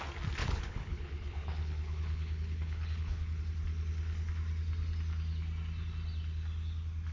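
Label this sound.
truck engine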